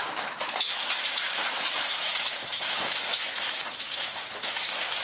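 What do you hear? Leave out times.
Many shelter dogs barking and yelping at once, an overlapping continuous clamour, with two brief sudden drop-outs.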